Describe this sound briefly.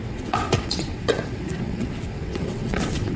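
Pickleball rally: sharp pops of paddles striking the plastic ball and the ball bouncing on the court, about fifteen hits at uneven spacing.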